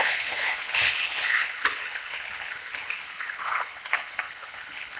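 Ground spice paste with galangal sizzling in hot oil in a steel wok, being sautéed until cooked, while a spatula scrapes and clicks against the pan. The sizzle is loudest in the first second or so, then settles lower.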